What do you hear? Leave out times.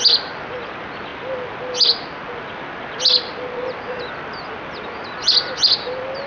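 Birds calling.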